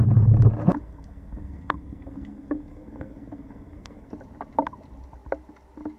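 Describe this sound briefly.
Underwater water noise against a camera housing while a speared little tunny is brought in on the shaft line.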